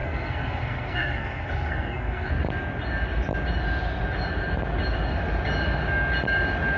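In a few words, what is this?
train horn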